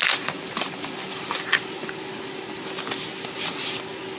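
Handling noise from hands moving a doll's cloth dress: a short, loud rustle about a quarter of a second in, then only a few faint rustles and ticks over a faint steady hum.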